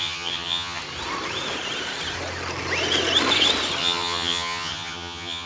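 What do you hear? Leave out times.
Electric 1/10-scale RC off-road cars racing, their motors whining with pitch rising and falling as they accelerate and slow for corners.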